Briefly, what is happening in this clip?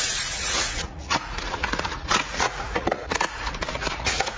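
Close-up handling of packaging: cardboard box flaps and air-cushion plastic wrap crinkling and rustling, with many small clicks and taps from cosmetic tubes and boxes.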